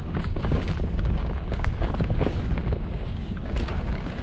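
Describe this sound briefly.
Mountain bike riding down a dirt forest trail: tyre noise over dirt and stones with irregular rattles and knocks from the bike, over a steady low wind rumble on the camera microphone.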